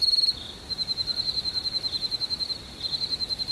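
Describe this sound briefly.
Crickets chirping in repeated trains of rapid pulses at one high, steady pitch, with short gaps between trains.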